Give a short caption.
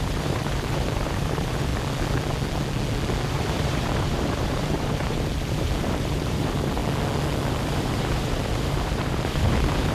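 Drone's propellers humming steadily under wind noise.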